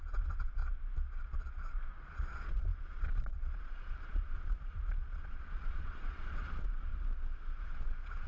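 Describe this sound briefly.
Wind buffeting the microphone of a helmet-mounted camera during a mountain-bike descent, with continuous tyre noise over dirt and gravel. Scattered knocks and rattles come from the bike hitting bumps.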